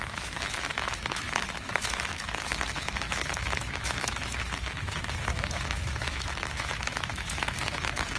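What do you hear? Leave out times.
Rain falling steadily, a dense patter of small drop hits.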